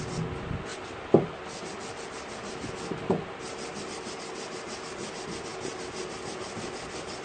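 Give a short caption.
Brass wire hand brush scrubbing rust off a rusted steel tool part: a steady, scratchy rasping. There are a few sharp knocks now and then.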